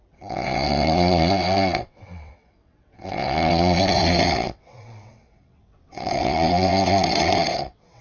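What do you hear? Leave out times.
Loud snoring.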